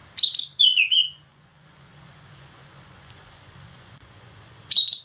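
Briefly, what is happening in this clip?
Male greater green leafbird (cucak ijo) singing.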